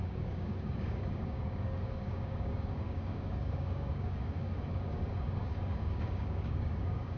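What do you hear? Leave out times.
Interior of a 2022 Gillig Low Floor 40-foot CNG transit bus driving along: a steady low engine drone from its Cummins L9N natural-gas engine with faint whine and road noise.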